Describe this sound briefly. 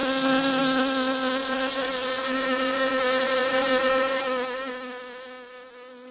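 A bee buzzing.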